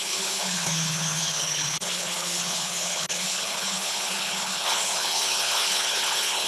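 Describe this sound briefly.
Electric angle grinder switched on and cutting into the metal body of an oil spray gun.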